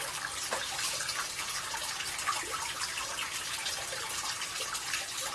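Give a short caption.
Steady splashing of running water.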